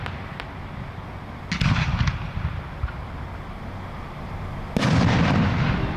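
Aerial firework shells bursting. A cluster of sharp cracks comes about one and a half seconds in, then a loud boom about four and a half seconds in with a long echoing tail.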